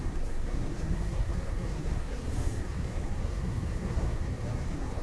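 Locomotive running at speed, heard from inside the driver's cab: a loud, steady, low rumble from the traction and the wheels on the rails, with a short hiss about two and a half seconds in.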